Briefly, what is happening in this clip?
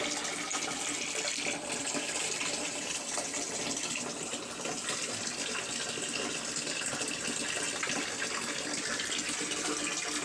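Water running from the tap into a bathtub: a steady rush of water splashing into the shallow water in the tub.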